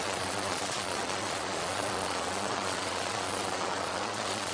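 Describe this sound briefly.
Gyroplane engine and propeller droning steadily in cruise flight, a constant low hum under a heavy rush of wind noise.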